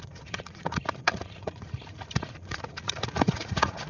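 Irregular knocks, taps and clicks from hands and tools working on wiring and a plastic electrical box in an RV storage compartment, coming several times a second at uneven spacing.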